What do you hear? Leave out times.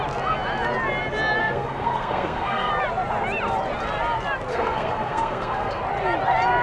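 Many girls' voices calling and shouting over each other across an open playing field.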